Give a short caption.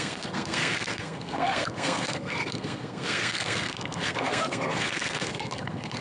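Fishing handline being hauled in by hand close to the microphone, with repeated rustling and scraping strokes and scattered small clicks.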